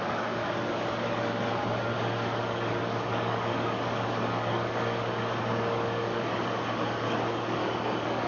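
Hydraulic scrap-metal baling press running: its electric motor and hydraulic pump give a steady low hum under a loud, even mechanical noise.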